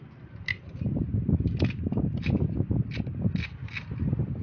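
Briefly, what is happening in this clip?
Metal blade scraping and clicking irregularly inside the cylinder of a cast-iron hand well pump, working loose thick rust from a pump that has long sat unused.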